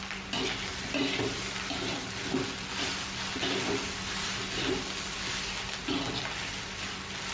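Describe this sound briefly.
Shrimp fried rice sizzling in a wok while a metal spatula stirs and scrapes it, the steady sizzle broken by irregular scraping knocks of the spatula against the pan.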